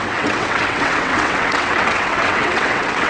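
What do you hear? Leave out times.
Crowd applauding.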